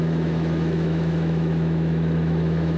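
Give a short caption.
Saab 340 turboprop engine and propeller heard from inside the cabin beside the engine during the climb.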